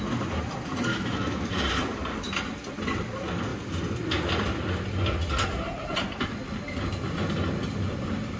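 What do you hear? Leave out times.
Hook-lift skip lorry's diesel engine running under load to work its hydraulic arm while a loaded steel roll-off skip is hauled along the road, giving a continuous low rumble with irregular metal clanks and scraping.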